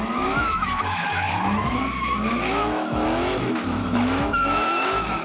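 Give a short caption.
Car tyres squealing steadily under wheelspin in a burnout or donut, with a wavering pitch.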